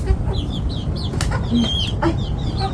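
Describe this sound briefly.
Chickens clucking and chirping on and off, over a steady low rumble, with a few sharp knocks.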